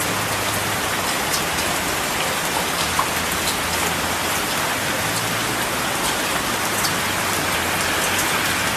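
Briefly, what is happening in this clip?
Steady rain falling, with scattered drop ticks.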